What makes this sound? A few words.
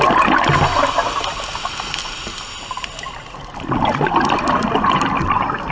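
scuba bubbles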